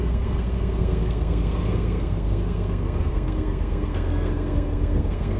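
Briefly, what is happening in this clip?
Scania N230UD double-decker bus's diesel engine and road noise heard from inside the passenger saloon while it drives, the engine note rising and dropping a few times as it accelerates and changes gear.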